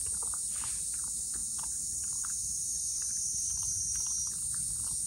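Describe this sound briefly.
A cat licking a Churu lickable treat from a bowl.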